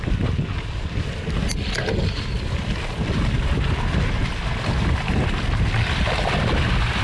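Wind buffeting on the camera microphone and the rumble of a mountain bike jolting over a rutted, muddy grass track, with two sharp clicks about one and a half seconds in. A louder hiss of tyres through wet mud and water comes around five and a half to six and a half seconds in.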